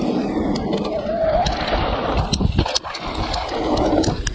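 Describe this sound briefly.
Wind rushing over the camera microphone and tyres rolling on a packed-dirt trail as an electric mountain bike rides downhill, with scattered clicks and knocks from the bike rattling over bumps.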